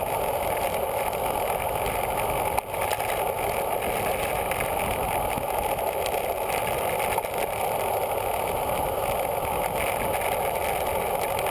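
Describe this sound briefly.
Loud, steady wind rush over a bicycle-mounted camera's microphone on a fast descent at over 30 mph.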